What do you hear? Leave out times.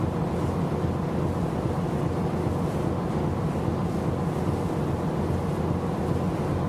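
Steady drone of a ship's engine over a hiss of wind and water.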